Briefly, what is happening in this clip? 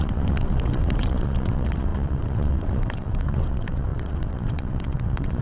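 Heavy storm surf from a hurricane breaking around wooden pier pilings: a steady rushing noise with a strong deep rumble, with a few faint sharp clicks here and there.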